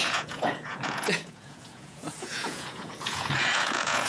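Rustling and shuffling at a table: a few short bursts in the first second and a half, then a longer, steadier rustle through the second half, like paper and clothing being moved.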